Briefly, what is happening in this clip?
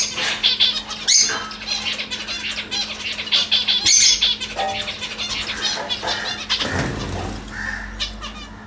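Zebra finches calling.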